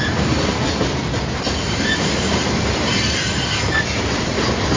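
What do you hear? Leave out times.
Open-top freight cars of a long freight train rolling past close by: a steady loud rumble and clatter of steel wheels on the rails, with brief brighter squeal-like rises.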